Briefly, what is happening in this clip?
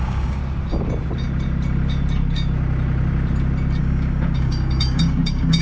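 Steel mounting brackets, bolts and nuts clinking and knocking now and then as a solar-panel rack is assembled by hand, over a steady low rumble.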